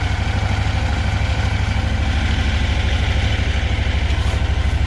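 Lanchin 30 hp air-cooled engine idling steadily and evenly, just started cold on choke and warming up.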